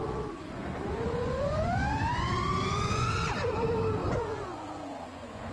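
Freestyle FPV quadcopter's brushless motors whining under throttle: the pitch climbs steadily for about three seconds as the quad punches up, drops sharply, runs low and quieter for a moment, then rises again near the end.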